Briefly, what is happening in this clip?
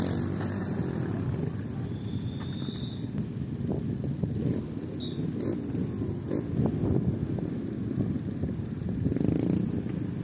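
Several trials motorcycles' single-cylinder engines idling, with a few louder throttle blips along the way.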